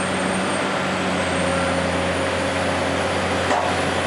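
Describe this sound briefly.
CAT 345C hydraulic excavator's diesel engine running steadily as it digs and loads dirt into a dump truck, with a few short knocks.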